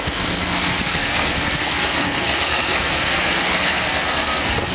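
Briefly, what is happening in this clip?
Large mining haul truck's diesel engine running steadily while its raised dump body is lowered.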